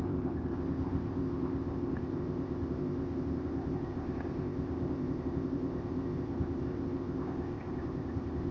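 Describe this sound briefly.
Aquarium pump running: a steady low hum with a constant droning tone and no change throughout.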